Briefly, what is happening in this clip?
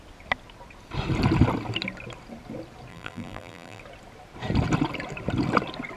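Scuba diver breathing underwater on an open-circuit regulator.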